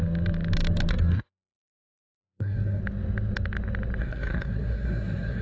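Suzuki Hayabusa inline-four engine heard close from the tank: running at steady revs, then cut off by a second of total silence about one and a half seconds in. After the gap it idles steadily, with a short run of light ticks.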